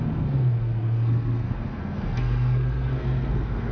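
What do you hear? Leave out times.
Car engine running with a steady low drone and rumble.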